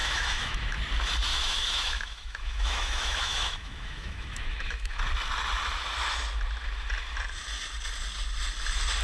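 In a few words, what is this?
skis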